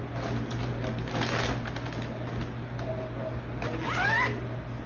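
Rustling and crinkling as a long black case in a shiny plastic wrapper is handled and opened by hand, in several soft bursts, over a steady low hum.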